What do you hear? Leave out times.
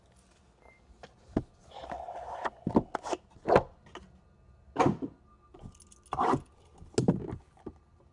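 Cardboard trading-card boxes being cut open and handled: scattered sharp clicks and knocks as boxes are set down and stacked on the table mat, with a few short scraping, tearing sounds from the cutter and packaging.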